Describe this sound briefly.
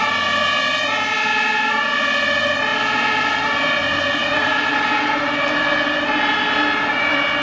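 German two-tone fire-engine siren (Martinshorn) alternating steadily between a high and a low tone as fire trucks drive by on emergency signal.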